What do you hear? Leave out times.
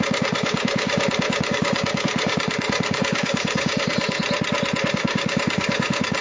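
1947 Clinton air-cooled single-cylinder gas engine running steadily, a rapid, even string of firing beats.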